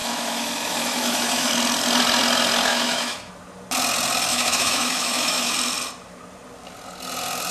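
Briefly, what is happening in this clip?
A bottom feeder bowl tool cutting the inside of a basswood bowl turning on a lathe, peeling off shavings with a rough, steady rasping hiss.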